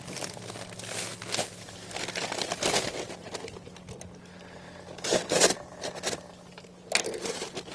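Crinkling and rustling of a sugar bag being handled and opened, in irregular bursts, loudest about five seconds in. A faint, low, steady hum runs underneath.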